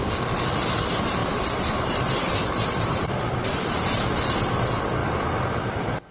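Airbrush spraying thin black acrylic paint: a steady hiss of air and paint mist that eases briefly about three seconds in and cuts off just after six seconds.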